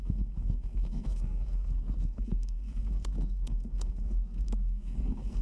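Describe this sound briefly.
Mountain bike riding downhill over rough trail: constant wind rumble on the microphone and the bike rattling.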